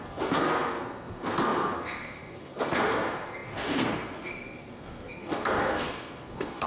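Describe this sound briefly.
Squash rally.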